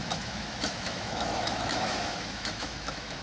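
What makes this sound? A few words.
crossing barrier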